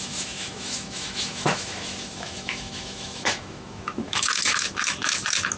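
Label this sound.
sandpaper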